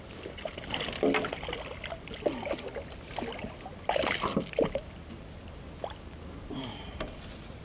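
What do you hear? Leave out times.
Water splashing and sloshing beside a kayak as a hooked bass thrashes at the surface, with scattered short knocks and rattles.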